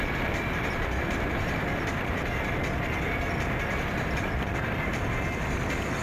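Steady wind noise and rolling road rumble from a bicycle moving along a paved path, picked up by a small SQ23 action camera mounted on the bike.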